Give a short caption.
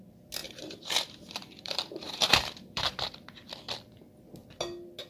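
Hands unpacking a tin money box.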